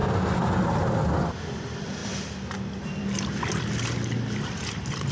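A steady low rumble that cuts off sharply about one and a half seconds in, followed by quieter background hum with a few light clicks of a plastic fuel filter bowl being handled.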